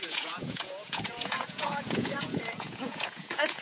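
A horse's hooves stepping and splashing through shallow muddy water, a run of short irregular knocks and splashes, with voices talking over them toward the end.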